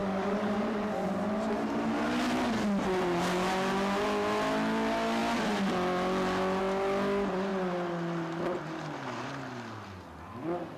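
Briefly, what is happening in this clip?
Peugeot 106 rally car's four-cylinder petrol engine, driven hard: the revs climb and drop again and again as the car accelerates, changes gear and lifts off for corners.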